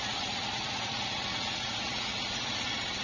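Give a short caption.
A band sawmill running steadily while its blade saws lengthwise through a wadang log, an even mechanical hum under a steady hiss of sawing.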